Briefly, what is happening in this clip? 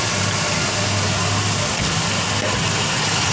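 Minced meat sizzling as it fries in hot oil with golden fried onions, while a spatula stirs it in with sharp clicks and scrapes against the pan.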